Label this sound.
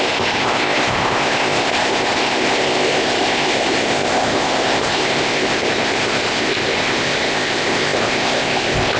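waterfall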